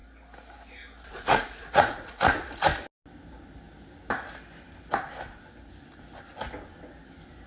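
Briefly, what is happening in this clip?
Kitchen knife chopping onion and green onions on a bamboo cutting board. Sharp knocks of the blade on the board come in short quick runs, broken by several brief dead-silent gaps.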